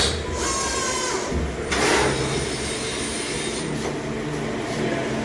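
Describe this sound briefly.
Hybrid servo-hydraulic CNC press brake running with a steady mechanical hum.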